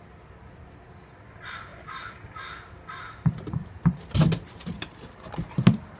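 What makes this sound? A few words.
crow, dog footsteps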